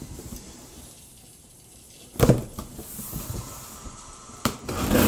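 Handling of a sealed cardboard box: a sharp thump about halfway through, a crisp click near the end, then a brief rustle.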